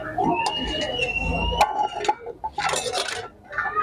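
Metal spoon clinking and scraping against a cooking pot while a mix of onions, tomatoes, peppers and okra is stirred, with several sharp clinks.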